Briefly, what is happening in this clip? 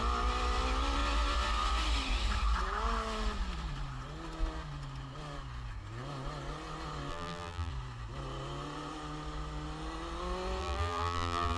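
Formula Student race car's engine heard onboard, its pitch dropping and climbing several times as the driver brakes and accelerates through the corners, over low wind buffeting on the microphone.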